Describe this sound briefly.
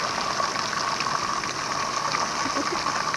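Steady watery hiss of a swimming pool's rippling surface close to the microphone, with a few small splashes and clicks.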